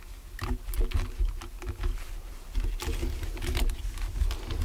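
A person crawling into a narrow tunnel over sand and debris: irregular scuffs, scrapes and knocks, with bumps and low rumbling of the handled camera.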